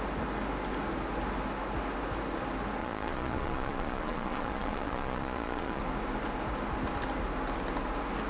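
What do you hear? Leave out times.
Irregular light clicks of a computer mouse and keyboard being worked, sometimes several in quick succession, over a steady low hum and hiss.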